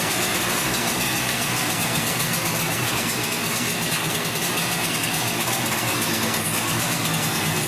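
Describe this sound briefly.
1971 Yamaha CS200 two-stroke twin-cylinder engine running steadily on choke, just started after sitting for years.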